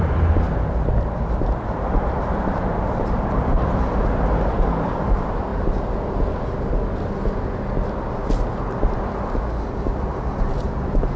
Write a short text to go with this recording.
Soundwalk from canteeen at Dąbrowszczaków street, down to Piłsudskiego alley. Pedestrian crossing near city hall. Entrance to Alfa shopping center. Walk through shopping mall. Return the same way.